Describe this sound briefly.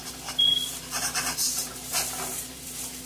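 Utensil stirring and scraping cauliflower fried rice in a wok, with a light sizzle from the frying food.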